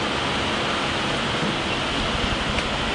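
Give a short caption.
Steady, even rushing noise with a faint low hum underneath and no distinct events.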